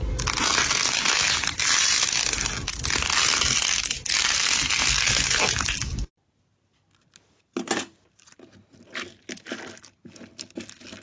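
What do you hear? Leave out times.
Slime with crunchy flakes mixed in, pressed and kneaded by hand.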